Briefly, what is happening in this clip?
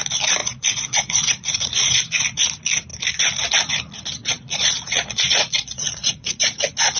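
Scissors cutting along a paper strip: a quick, continuous run of short crisp snips as the blades work through the paper loop.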